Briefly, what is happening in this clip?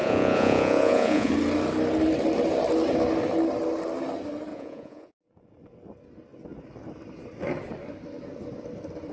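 A Ducati Desmosedici MotoGP bike's V4 engine runs loudly with a stack of engine tones.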